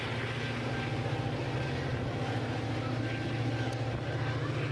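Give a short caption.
A Metrolink push-pull commuter train with a Coaster F40PHM2-C diesel locomotive trailing rolls past and pulls away.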